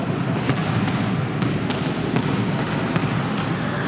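Volleyball game noise in a sports hall: a steady hubbub of voices with several sharp slaps and knocks of the ball and players' feet scattered through it.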